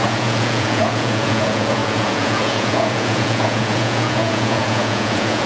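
Water running through a concrete drainage channel, a steady rushing noise over a constant low engine hum.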